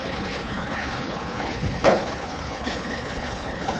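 Steady mechanical hum in the background, with two knocks of a knife on a plastic cutting board: one about halfway through and a smaller one near the end.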